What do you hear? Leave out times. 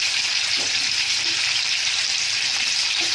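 Spiny gourds (kantola) stuffed with a coconut and peanut paste sizzling as they shallow-fry in hot oil in a pan. The sizzle is steady, with a few small pops.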